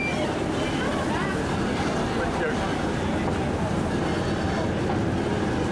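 Riverboat's engines running with a steady low rumble, under the chatter of passengers.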